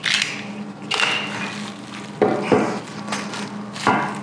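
Foil and plastic wrapping crinkling in a series of short crackly bursts as it is cut open with a utility knife and handled, over a steady low hum.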